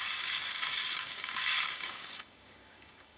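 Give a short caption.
Hiss and crackle of a needle running in the groove of a small promotional record, played through a folded cardboard horn while the disc is turned by hand, after the recorded message has ended.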